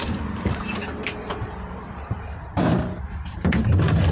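Handling noise from a phone being moved and covered by a hand: scattered clicks and knocks, with two louder rubbing bursts near the end.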